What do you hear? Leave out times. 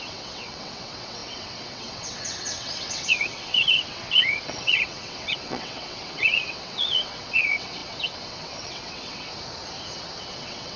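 Several songbirds chirping and singing in short, repeated phrases over outdoor background noise, with a steady high-pitched hum under them for most of the stretch.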